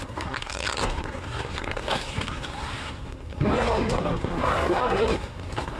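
Tent door zipper and nylon fabric being handled: scratchy rustling at first, then the zipper pulled along in two longer strokes about three and a half seconds in, its rasping pitch rising and falling with the speed of the pull.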